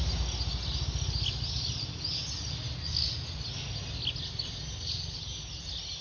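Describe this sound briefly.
Outdoor birds chirping and calling in short high notes.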